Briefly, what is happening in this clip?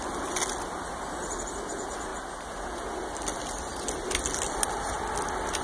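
Young North American beaver gnawing and chewing bark off a branch.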